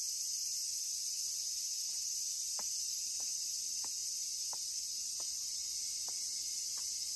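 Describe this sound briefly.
A dense summer chorus of cicadas.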